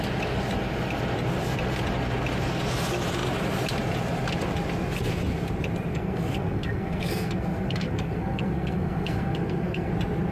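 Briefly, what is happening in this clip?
Steady road noise of a car driving on a wet road, heard from inside the cabin.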